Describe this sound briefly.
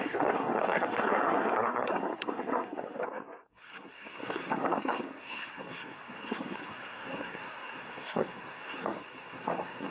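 Wind buffeting an outdoor microphone in uneven gusts, with scattered short knocks and rustles.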